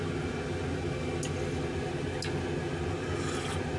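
Steady mechanical whir of a kitchen, with a metal ladle clinking twice against an aluminium saucepan as broth is spooned over simmering fish.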